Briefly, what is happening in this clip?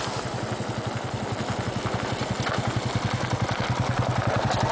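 Small motorcycle engine running at low speed, its evenly spaced firing pulses growing steadily louder as it rides up along a gravel road toward the listener.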